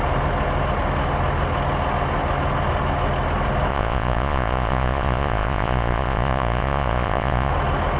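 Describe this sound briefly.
Concrete mixer truck's heavy diesel engine running steadily, a low, even drone that does not change.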